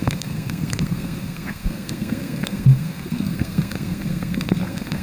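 Underwater sound picked up by a camera held below the surface: a muffled low rumble of moving water, with scattered sharp clicks and crackles and one louder thump about three seconds in.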